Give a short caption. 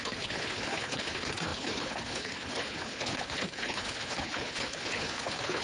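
Large hailstones pelting parked cars and the gravel ground: a dense, unbroken clatter of sharp hits over a steady hiss.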